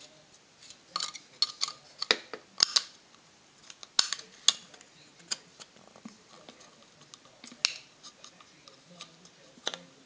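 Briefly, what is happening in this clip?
Utility knife blade scoring and cutting the thin aluminium bottom of a soda can: irregular scrapes and sharp clicks, some in quick clusters.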